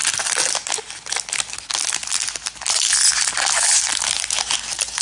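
Topps Chrome trading-card pack's crimped foil wrapper being torn open by hand: a dense run of crinkling and tearing crackles that stops at the end.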